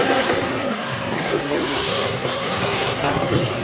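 Electric 1:10 RC touring cars racing around an indoor track, their motors giving a high whine that rises and falls as the cars pass, over background voices.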